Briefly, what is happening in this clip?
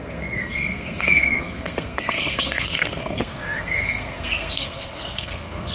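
Small birds chirping, with a few sharp clicks.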